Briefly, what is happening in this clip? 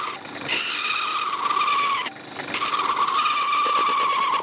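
Knife blade squealing against a laminated plastic part spinning in a metal lathe, a high pitched squeal that stops and starts several times as the blade is pressed in and eased off, with the lathe motor running underneath.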